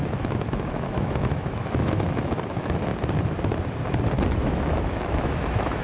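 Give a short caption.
Aerial fireworks shells bursting in a dense, continuous barrage: many sharp reports overlap one another over a steady low rumble, with no break.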